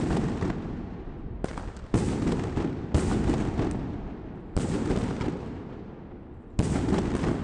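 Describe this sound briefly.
A 21-shot repeater cake firework (21響禮炮, a '21-gun salute') firing its shots one after another.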